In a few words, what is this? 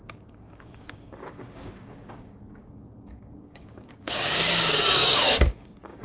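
cordless drill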